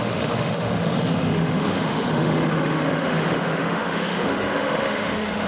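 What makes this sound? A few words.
race car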